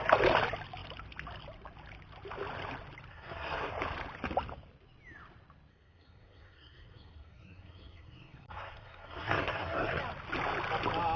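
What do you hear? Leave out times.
Water sloshing and splashing in bursts as someone wades through a river, heard close to the water's surface.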